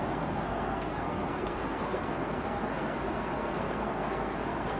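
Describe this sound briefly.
Steady cabin noise of an Airbus A330-202 airliner in flight: an even, constant rush of engine and airflow noise.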